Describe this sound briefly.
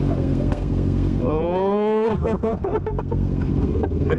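Motorcycle engines idling steadily.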